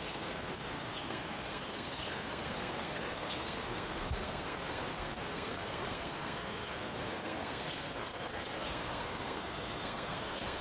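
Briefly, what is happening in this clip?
Steady high-pitched chorus of insects shrilling on and on.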